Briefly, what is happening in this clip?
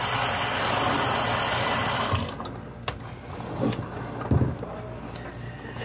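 Kitchen tap running into a stainless steel sink.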